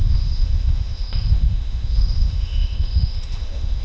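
Wind buffeting the microphone with a fluctuating low rumble, over forest creatures calling: short high chirps repeat about once a second above a thin, steady high whine.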